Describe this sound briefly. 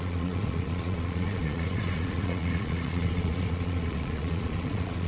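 Kitchen range hood exhaust fan running with a steady low hum, with a few faint clicks now and then as vegetables drop into a stainless steel pan.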